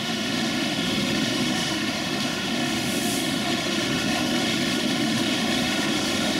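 Steady heavy rain, a continuous even noise with no distinct thunderclap.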